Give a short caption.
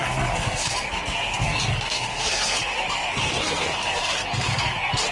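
A large flock of sandgrouse calling together at a waterhole, many overlapping calls making a continuous chatter, with a few brief clicks close by.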